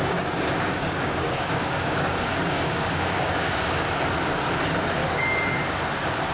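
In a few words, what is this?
elevator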